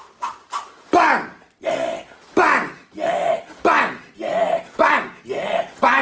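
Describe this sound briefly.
A man giving a string of loud, wordless shouts, growls and bellows while brandishing a large cleaver. It opens with a quick run of short, sharp sounds.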